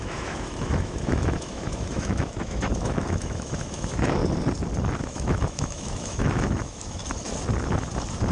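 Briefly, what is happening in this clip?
Wind buffeting the microphone, with a steady run of irregular knocks and rattles.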